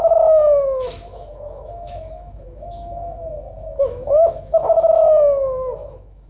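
Female Kelantan spotted dove (derkuku) cooing: two phrases, each a couple of short rising notes followed by one long coo that slides down in pitch, with softer, wavering coos in between. It is a female's call used to stir reluctant male doves into singing.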